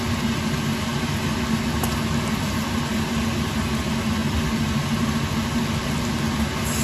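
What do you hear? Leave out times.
Steady low hum and rumble of kitchen cooking equipment running.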